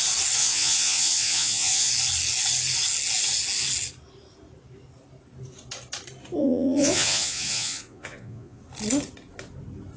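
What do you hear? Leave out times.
Battery-powered crawling baby doll toy running.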